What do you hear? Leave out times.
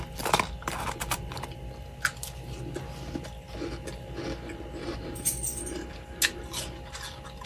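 Soft, scattered crunches of powdery freezer frost, recorded quietly, over a faint steady hum.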